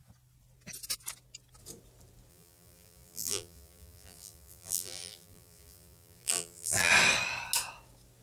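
Bicycle chain links clicking lightly as the two chain ends are handled and brought together for joining, with a louder metallic rattle about six and a half seconds in.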